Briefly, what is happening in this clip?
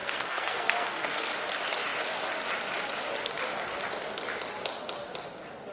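Audience applauding in a hall.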